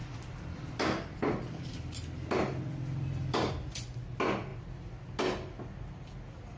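A butcher's blade striking a wooden chopping block in sharp, irregular knocks, about nine in all, as beef is cut on it.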